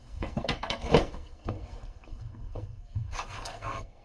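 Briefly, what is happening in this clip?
A spoon stirring thick spinach-and-fenugreek gravy in a metal pan, with irregular scrapes and a few soft knocks against the pan.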